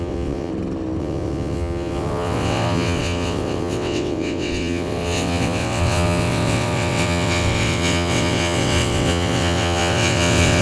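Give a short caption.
Electric string trimmer with an edging wheel running while edging a lawn, its motor pitch rising and falling as the line bites into grass.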